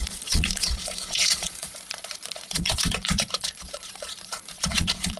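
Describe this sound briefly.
Wire whisk beating soft room-temperature butter in a glass bowl: quick, irregular clicks of the wires against the glass, mixed with dull knocks.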